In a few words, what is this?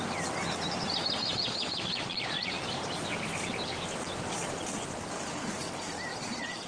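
bird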